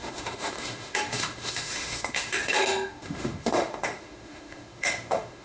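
Metal reflector shade and clamp of a clamp light knocking and clinking as it is handled and put together: irregular metallic knocks, a few ringing briefly, the loudest about halfway through.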